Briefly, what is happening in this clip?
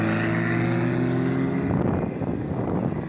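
Dirt-track race car engines at full throttle, the pitch climbing and dropping back again and again as the cars power round the track.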